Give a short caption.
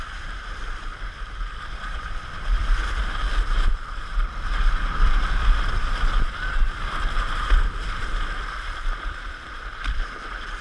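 Wind buffeting the microphone over a steady rush and hiss of water as a foam mat skims fast down a water slide.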